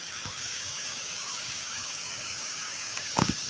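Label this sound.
river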